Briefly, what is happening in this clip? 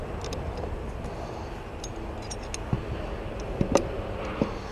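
A few sharp metal clinks and knocks.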